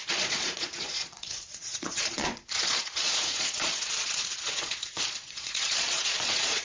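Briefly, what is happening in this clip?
Thin plastic bags crinkling and rustling as they are pulled off a laptop power adapter and its cables.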